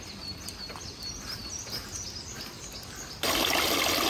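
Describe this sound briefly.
Birds chirping in short bursts over quiet outdoor ambience.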